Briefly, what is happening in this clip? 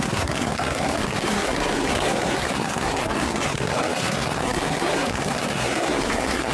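Honda Deauville NT650V's V-twin engine running gently at low speed.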